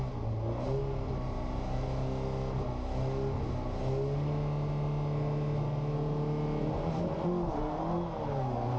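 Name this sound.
car engine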